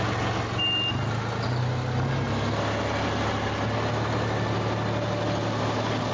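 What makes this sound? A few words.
tractor engine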